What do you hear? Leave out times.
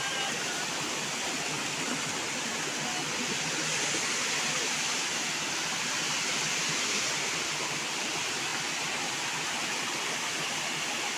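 Steady rushing of a small waterfall and stream running over rocks.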